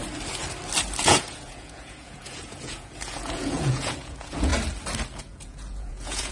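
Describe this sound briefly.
Plastic courier bag and bubble wrap crinkling and tearing as a parcel is pulled open by hand, with scattered sharp crackles.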